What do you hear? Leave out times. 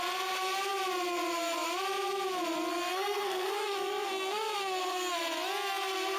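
Walkera F210 3D racing quadcopter's brushless motors and propellers whining, the pitch rising and falling constantly as the throttle changes.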